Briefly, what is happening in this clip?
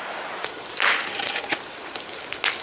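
A Mora hook knife (spoon knife) cutting out the bowl of a spruce spoon blank. It makes a quick run of short cutting strokes through the wood.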